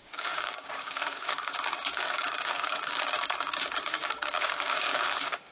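Addi Express circular knitting machine being hand-cranked, its needles clicking rapidly in a dense run as a row is knit. The clicking starts a moment in and pauses briefly just before the end.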